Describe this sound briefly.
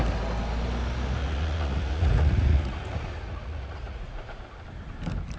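A motor vehicle's engine rumbles low and steady.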